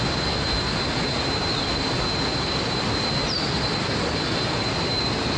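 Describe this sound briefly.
Steady rushing of flowing river water.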